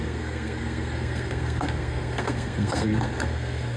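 A steady low mechanical hum with a few short, sharp clicks in the second half.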